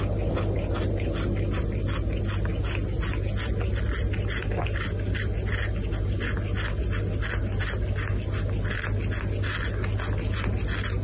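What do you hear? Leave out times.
A cat licking a strawberry held in someone's fingers.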